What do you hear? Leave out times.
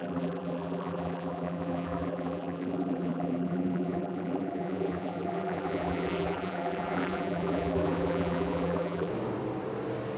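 A pack of street stock race cars' V8 engines running hard together on a dirt oval.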